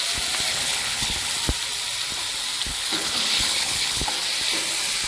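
Oil sizzling steadily in a kadai as potato wedges and a ground cumin-and-chilli paste fry, while a flat metal spatula stirs and clicks against the pan. The sharpest click comes near the end.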